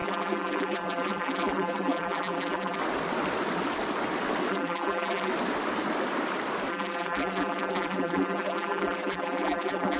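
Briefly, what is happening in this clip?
Shallow creek running fast over rocks in riffles: a steady rush of water close to the microphone.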